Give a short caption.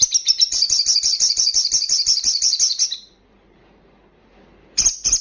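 Male olive-backed sunbird singing loudly.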